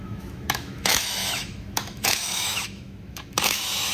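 Milwaukee Fuel 3/8-inch stubby impact wrench run in three short bursts, spinning out the valley-cover bolts on a Cadillac 6.2 L V8, with small clicks between the bursts.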